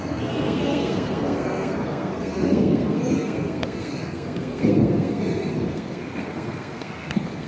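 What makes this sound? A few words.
thunderstorm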